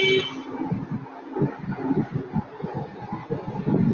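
A brief horn-like toot lasting about half a second right at the start, followed by low, irregular background rumble picked up through a meeting participant's microphone.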